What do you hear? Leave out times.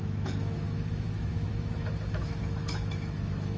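Forestry forwarder's diesel engine running steadily as its hydraulic crane swings and grips logs.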